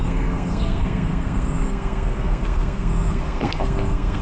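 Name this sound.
creek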